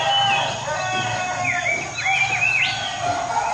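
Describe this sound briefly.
Roosters crowing several times over a chorus of small songbirds chirping and trilling in quick runs of notes, with a steady high hiss underneath.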